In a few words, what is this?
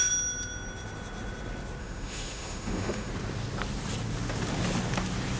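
bell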